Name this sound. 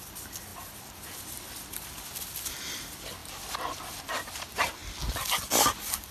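dog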